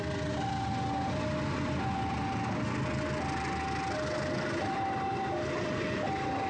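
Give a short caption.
A railway level-crossing warning bell sounds a steady alternating two-tone ding-dong, meaning a train is about to pass.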